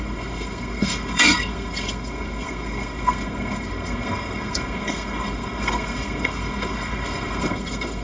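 Kitchen utensils clinking against a stainless steel mixing bowl while a shredded potato salad is tossed: one sharp clink about one and a half seconds in, then light scattered clicks and taps.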